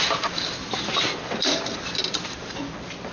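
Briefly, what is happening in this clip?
A spiral-bound paper sketchbook slid and turned on a desk and a plastic ruler moved, with a few sharp clicks and knocks.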